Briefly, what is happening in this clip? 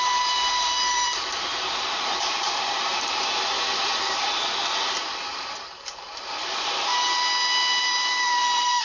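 Nobby salon hair dryer running, its motor giving a steady high whine over the rush of air.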